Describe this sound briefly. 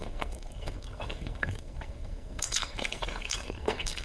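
Close-miked chewing and mouth sounds of a person eating braised adobo pork-rib meat: wet smacks and clicks at an irregular pace.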